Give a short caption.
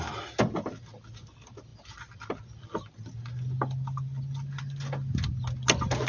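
Scattered clicks and knocks of hands pulling and working at wiring and parts in a truck's engine bay.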